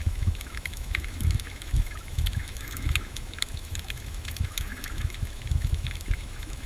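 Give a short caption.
Muffled underwater sound picked up by a camera in its waterproof housing: a faint, uneven low rumble of water moving around the housing as the snorkeler swims, with faint scattered clicks throughout.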